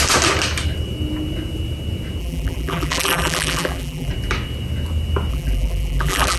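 Soft crinkling of a plastic bag of shredded cheese as the cheese is shaken out and sprinkled by hand, in three short bursts about three seconds apart.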